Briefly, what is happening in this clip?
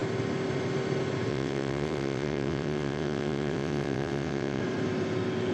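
Diesel engine of a heavy machine running at steady high revs, heard from inside the cab.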